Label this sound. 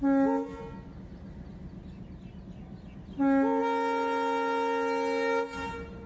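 train horn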